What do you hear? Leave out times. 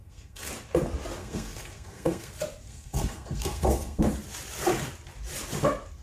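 Hard plastic comic-grading slabs knocking and scraping against one another as they are set down and shifted in stacks. A few separate knocks come first.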